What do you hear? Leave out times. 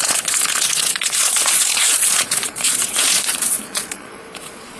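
2009-10 Panini Elite basketball trading cards being flipped and slid against one another in the hands.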